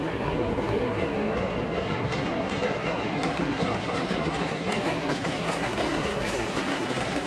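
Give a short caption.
Kawasaki R62 subway train running on elevated track.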